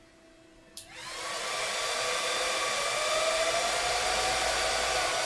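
A click about a second in, then an electric motor spins up into a steady whir with a faint whine that rises and falls slightly, easing off near the end.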